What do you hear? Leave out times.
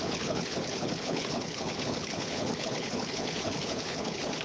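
Power loom running steadily while weaving cloth, a loud, dense, even clatter of the weaving mechanism.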